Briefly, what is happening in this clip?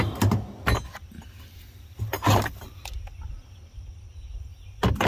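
Milwaukee Packout plastic tool-box drawers being handled, pulled and pushed: a string of separate knocks and clunks.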